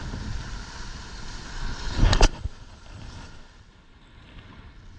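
Wind buffeting the microphone over surf washing against the jetty rocks, with one short, loud burst of noise about two seconds in. The rumble drops away sharply about three and a half seconds in.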